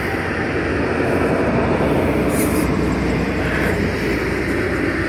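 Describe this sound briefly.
1/10-scale Redcat Gen 8 RC rock crawler working up loose gravel. First comes a run of sharp clicks and clatters of stones under the tyres.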